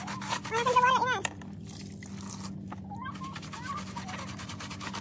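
A stiff dish brush scrubbing a wet, soapy rubber car floor mat in rapid, scratchy strokes. A brief, high, wavering voice-like cry about half a second in is the loudest sound, with fainter ones later.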